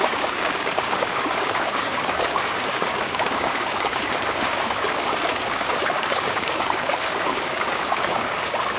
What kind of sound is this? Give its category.
Soundscapes > Urban